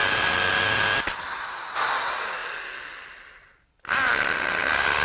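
Electric drill drilling mounting holes in the wall, its motor running with a steady whine. Just over a second in the sound drops; after about two seconds it slows and winds down to a stop, then the drill starts up again at full speed about four seconds in.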